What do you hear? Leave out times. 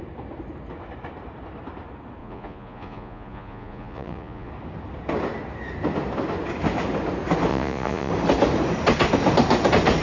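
Two Tobu Railway electric commuter trains. The first runs out past the platform, its wheels clacking over the rail joints as the sound fades away.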